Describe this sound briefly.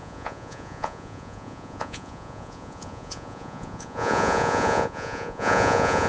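A person eating close to the microphone: a few faint small clicks of eating.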